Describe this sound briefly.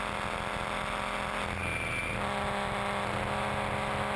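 Onboard sound of an electric T-Rex 500 ESP RC helicopter in flight: a steady high whine from the motor and gears over the rotor.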